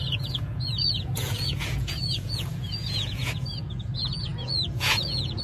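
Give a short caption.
A group of young chicks peeping continuously.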